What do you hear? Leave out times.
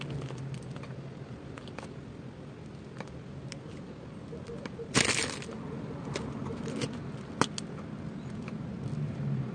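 Plastic piping bag rustling and crinkling in the hand while cream petals are piped onto a flower nail.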